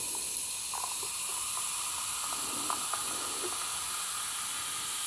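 Carbonated canned gin and tonic fizzing over ice as it is poured into a glass: a steady soft hiss with a few faint small ticks.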